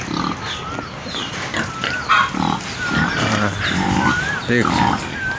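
Pigs grunting in a bamboo pen, short grunts scattered irregularly. Over them a short high chirp that rises and falls repeats about once a second.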